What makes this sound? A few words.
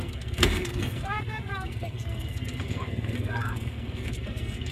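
golf cart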